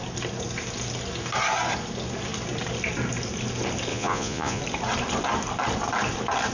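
Sliced bell peppers frying in olive oil in a pan, a steady sizzle, with one louder burst about a second in. From about three and a half seconds in, a knife chops on a plastic cutting board in short, irregular strikes.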